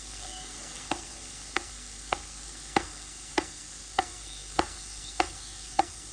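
A hand hammer striking a small copper ingot on an anvil, forging it flat. There are eleven sharp metallic strikes at a steady pace of about one every 0.6 seconds, each with a short ring.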